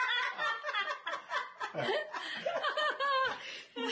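A woman laughing in repeated bursts.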